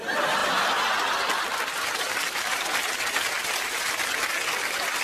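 Studio audience applauding: a dense crowd of clapping hands breaks out suddenly and holds steady.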